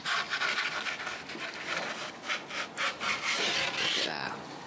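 Rough scraping and rubbing strokes in quick, uneven succession, with a louder rising scrape about four seconds in.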